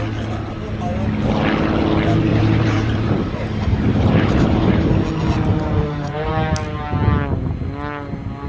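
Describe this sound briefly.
Radio-controlled aerobatic model airplane's engine and propeller running in flight.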